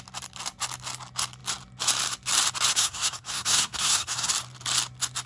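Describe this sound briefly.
A 3D-printed 9x9 puzzle cube turned by hand.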